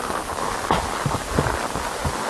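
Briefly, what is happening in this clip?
Horse walking slowly under a rider: quiet, scattered hoof thuds and small clicks of tack, with a few sharper clicks.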